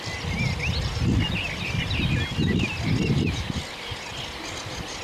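Small birds chirping and whistling in short, overlapping calls, busiest in the middle, over intermittent low rumbles.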